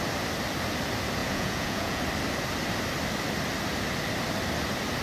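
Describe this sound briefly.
Wide waterfall pouring into a plunge pool: a steady, even rush of falling water.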